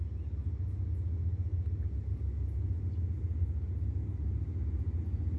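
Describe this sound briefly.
Diesel-electric locomotive of an express train approaching, its low engine rumble growing steadily louder as it nears.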